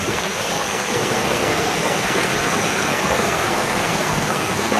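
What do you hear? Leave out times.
Water running steadily through a stepped garden channel, spilling over a series of small concrete weirs.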